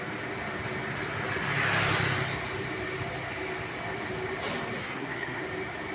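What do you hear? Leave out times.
Street traffic noise with a steady hum.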